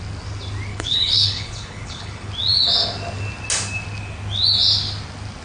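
A bird chirping: a short, rising, high-pitched call repeated about every one and a half seconds, over a faint low steady hum. A single sharp click comes a little before three and a half seconds in.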